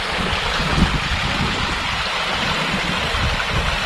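Small moorland stream running over stones, a steady rush of water, with gusty wind buffeting the microphone.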